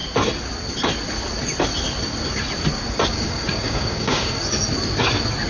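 About seven sharp knocks or strikes, roughly one a second at an uneven pace, over a steady high-pitched insect drone.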